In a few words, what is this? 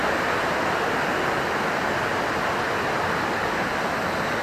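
stream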